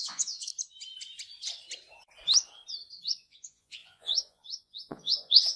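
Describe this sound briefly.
Sunbird calling.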